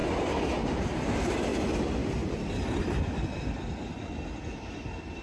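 Freight cars rolling past at close range, their wheels rumbling on the rails, with a faint high wheel squeal near the start. The sound fades over the last couple of seconds as the end of the train goes by.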